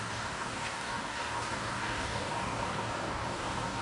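Supercharged 3.0-litre V6 of a 2014 Jaguar XF idling steadily.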